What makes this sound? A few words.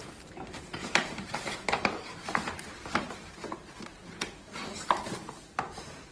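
paper bag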